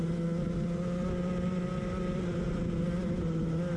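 Racing go-kart engine heard from onboard the kart, running at steady revs under power. The pitch holds nearly level, wavering slightly near the end.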